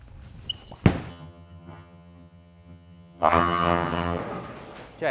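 A bowling ball is laid down on the wooden lane with a sharp thud, rolls away, and a little over two seconds later crashes into the pins with a loud clatter that dies away over about a second and a half.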